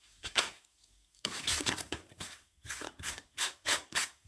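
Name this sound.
plastic wrapper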